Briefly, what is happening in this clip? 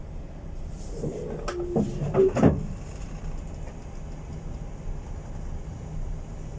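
Steady low hum of a tanker's machinery.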